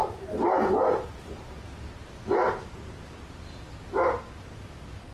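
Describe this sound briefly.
A dog barking.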